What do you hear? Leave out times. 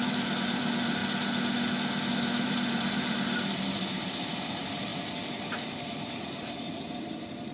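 Hines dynamic balancing machine spinning a 454 big-block Chevy crankshaft with bob weights for a final balance reading.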